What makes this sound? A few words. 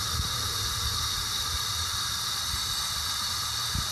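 aerosol spray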